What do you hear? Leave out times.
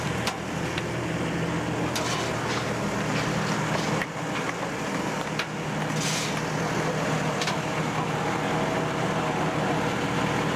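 Truck engine running steadily under the load of a festival float.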